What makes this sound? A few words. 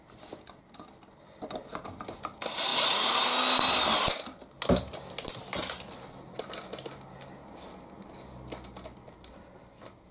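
drill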